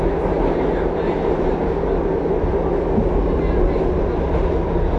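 Inside a moving R62A subway car: the steady rumble of wheels on rail and the car's running gear, with a low hum underneath.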